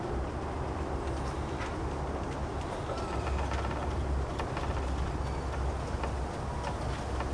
Sec., Mingde Rd., Tucheng Dist., New Taipei City - In the bamboo forest
In the bamboo forest, Traffic Sound
Zoom H4n +Rode NT4